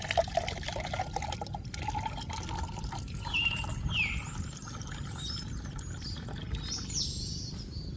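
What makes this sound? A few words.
pouring liquid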